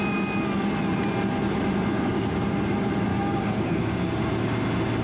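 Cabin noise inside a Boeing 777-300ER on final approach: a steady drone of its GE90 engines and rushing airflow, with a low hum underneath.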